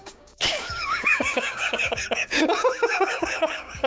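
A man laughing hard in fits. The laughter bursts in a moment after the start and breaks into high, wavering squeals.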